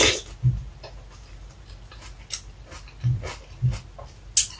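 Close-miked eating sounds: a juicy bite into a whole raw tomato at the start, then chewing with a few scattered wet mouth clicks and smacks.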